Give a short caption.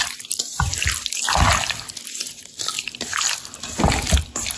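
Wet, irregular squelching of a gloved hand mixing sauce-coated spare ribs and black fungus in a stainless steel bowl.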